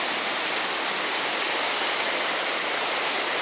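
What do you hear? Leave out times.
Steady, even rushing noise, like running water from a stream or small waterfall, unchanging throughout.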